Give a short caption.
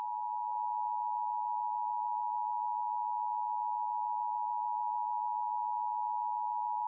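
Emergency Alert System tones breaking into a radio broadcast.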